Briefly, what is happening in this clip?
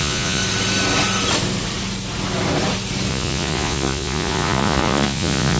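Carpet extraction wand working over carpet: the extractor's vacuum runs with a steady hum and suction hiss as the wand is pulled across the pile, with occasional knocks from the wand head.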